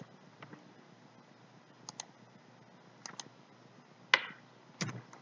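Sparse, quiet clicks of a computer mouse and keyboard, often in quick pairs. The loudest comes a little after four seconds in.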